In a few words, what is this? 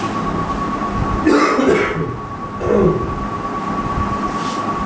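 cough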